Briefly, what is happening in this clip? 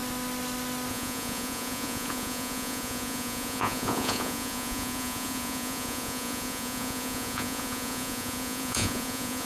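Steady electrical hum throughout, with a few scattered sharp clicks and taps of a small screwdriver and plastic keyboard keys as the keys are screwed back onto the keybed.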